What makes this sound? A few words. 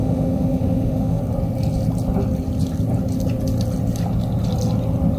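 machine hum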